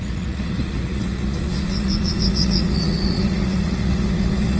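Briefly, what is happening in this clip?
Diesel railcar approaching slowly, its engine making a steady low drone that grows louder as it nears. Insects chirp over it in regular faint ticks, with two short trills.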